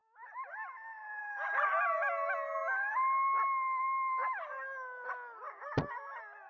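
Several coyotes howling and yipping together, their overlapping voices wavering and holding pitch. About six seconds in, a single sharp gunshot cuts across the howls.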